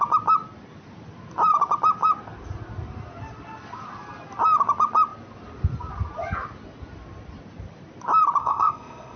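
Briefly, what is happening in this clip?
Zebra dove (perkutut) cooing.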